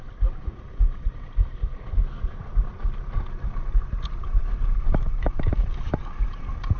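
Wind rumbling on the microphone and water knocking against the hull of a small wooden fishing boat at sea, over a faint steady hum. A few short clicks and knocks come about five to six seconds in.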